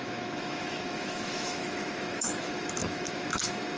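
A few scattered short clicks from working a computer, the loudest a close pair about three and a half seconds in, over faint steady room hiss with a low hum.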